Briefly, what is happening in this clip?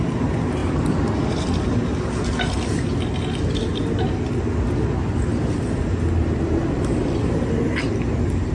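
Steady low rumble of city traffic, with a couple of faint clicks.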